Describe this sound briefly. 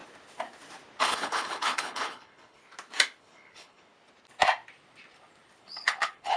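A knife chopping vegetables on a plastic cutting board.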